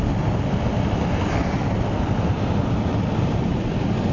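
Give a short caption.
Steady low rumble of road and engine noise inside a car's cabin while cruising on a motorway.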